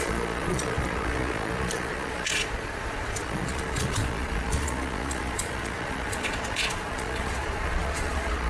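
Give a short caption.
LEGO Technic plastic parts clicking and rattling as a hand handles the model, a sharp click now and then at irregular intervals.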